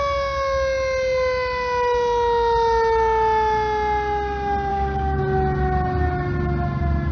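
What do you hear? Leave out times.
Vintage fire engine's siren sounding one long, loud wail that slowly falls in pitch, over the low rumble of passing vehicles.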